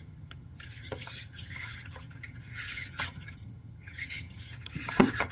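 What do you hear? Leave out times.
Packaging of a Samsung SmartThings Station being opened by hand: irregular bouts of tearing, rustling and scraping with a few sharp clicks, over a faint steady hum.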